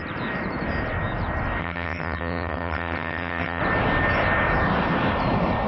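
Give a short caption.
Airliner arriving, passing low overhead on its landing approach.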